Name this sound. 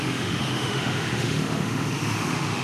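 engine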